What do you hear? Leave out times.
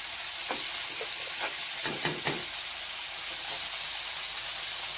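Chopped vegetables frying in hot oil in a kadai with a loud, steady sizzle that starts suddenly as they go in and slowly settles.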